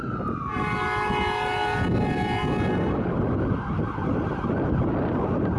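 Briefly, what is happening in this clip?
Ambulance siren on wail.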